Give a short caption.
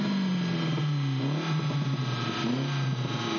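1987 Saab 900 Turbo's 16-valve turbocharged four-cylinder engine doing a full-load pull on a rolling-road dyno.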